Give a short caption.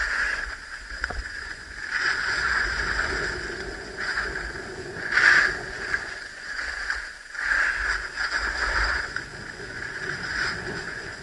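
Skis sliding down a groomed piste, the edges hissing and scraping on packed snow in swooshes that swell and fade with each turn, with wind rumbling on the microphone, heavier in the later part.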